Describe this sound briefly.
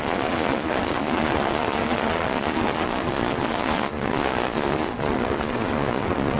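DJI F550 hexacopter's six electric motors and propellers spooling up at take-off.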